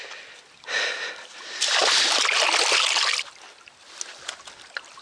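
Water splashing at the water's edge for about a second and a half, starting about one and a half seconds in.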